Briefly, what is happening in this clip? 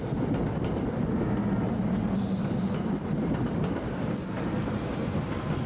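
SEPTA electric multiple-unit commuter train approaching on overhead-wire track.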